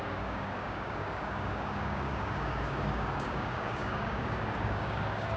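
Steady low engine hum from an idling vehicle, over a constant wash of outdoor traffic noise.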